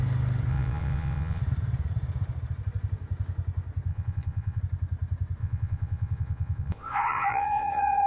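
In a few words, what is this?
rooster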